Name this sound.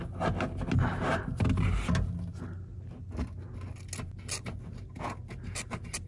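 plastic bottle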